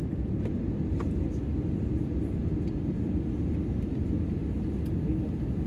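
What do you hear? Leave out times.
Steady low rumble inside a jet airliner's cabin from its underwing turbofan engines and the airflow over the fuselage, as the plane descends toward landing.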